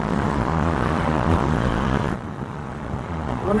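Loud outdoor background noise with a low rumble, typical of traffic or wind on the microphone, that drops off abruptly a little over halfway through; a man starts speaking near the end.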